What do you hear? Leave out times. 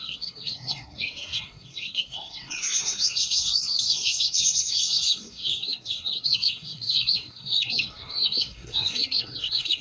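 High-pitched bird chirping: a string of short chirps.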